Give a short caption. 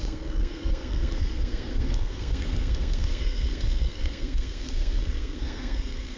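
Wind buffeting the microphone and mountain-bike tyres rumbling over a dirt trail on a descent.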